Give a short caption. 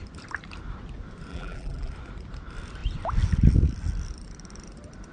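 Spinning reel being cranked by hand, its gears and rotor whirring with light ratcheting as line is wound in on a hooked, tiring fish.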